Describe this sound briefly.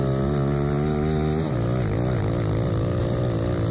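Lifan single-cylinder four-stroke kart engine running hard under the driver, heard onboard.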